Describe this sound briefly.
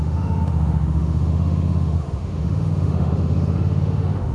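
Hero XPulse 200 4V's single-cylinder engine running under way, its pitch climbing again and again as it pulls through the gears.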